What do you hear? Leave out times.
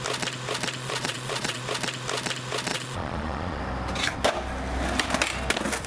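Skateboard rolling over rough concrete.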